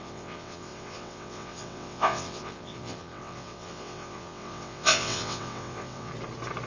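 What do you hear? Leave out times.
Pieces of fried milkfish being laid into a metal wok of simmering vegetables and broth: a few short knocks and clinks against the pan.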